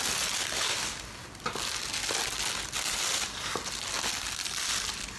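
Tissue paper crinkling in a series of rustles as it is pulled open and folded back inside a cardboard box.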